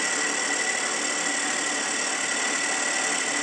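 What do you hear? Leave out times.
Metal lathe running steadily: a dense mechanical hum with several steady whining tones.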